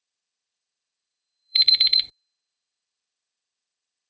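Quiz countdown-timer alarm: four quick high-pitched beeps in about half a second, a little under two seconds in, marking the time running out. Silence otherwise.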